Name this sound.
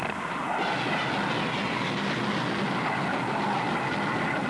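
jet aircraft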